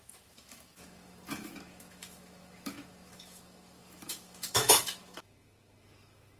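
Kitchen utensils clinking against cookware: a few separate clinks, then a louder clatter about four and a half seconds in that stops suddenly.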